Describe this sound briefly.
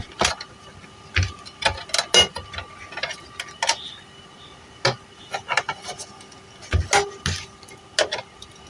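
Irregular clicks, taps and knocks of small hard objects being handled and set down on a workbench, a USB pen drive and a car stereo unit among them, over a faint steady hum.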